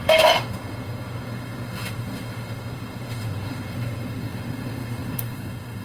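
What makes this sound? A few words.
cookware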